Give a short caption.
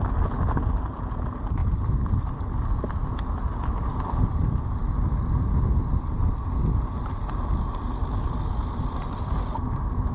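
Wind rushing over the microphone with the steady rolling noise of a moving bicycle.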